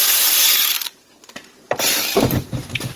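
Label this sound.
electric ratchet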